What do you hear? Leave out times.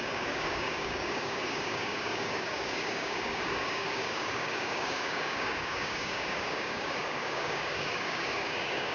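Jet airliner turbofan engines running steadily on the runway, a dense roar with a faint high whine.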